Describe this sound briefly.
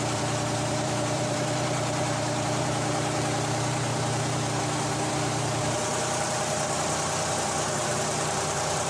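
The THOR24 custom semi truck's twelve-supercharger engine running steadily.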